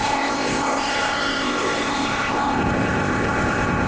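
A diesel locomotive's horn sounds one long, steady blast of about three seconds, over the continuous rumble and clatter of broad-gauge passenger coaches rolling past on the adjacent track. After the horn stops, the rolling noise of the passing train goes on.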